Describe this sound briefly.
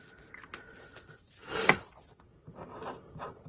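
Felt-tip permanent marker writing on a plastic container lid.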